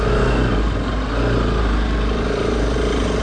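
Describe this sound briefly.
Motorcycle engine running while the bike is ridden, with wind rumbling on the camera's microphone; the engine note rises and falls with the throttle.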